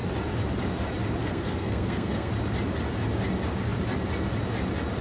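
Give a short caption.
Sulzer 6-62RTA two-stroke, six-cylinder main diesel engine of a container ship running at full speed: a loud, steady, fast mechanical clatter over a low drone.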